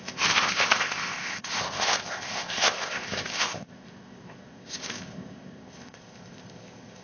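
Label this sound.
crinkling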